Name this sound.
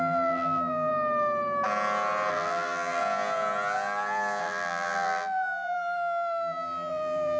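fire truck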